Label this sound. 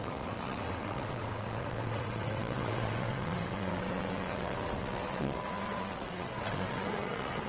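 garbage truck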